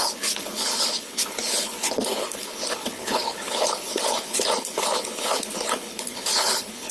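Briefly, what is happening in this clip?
Thick flour batter with grated coconut being mixed and worked in a bowl.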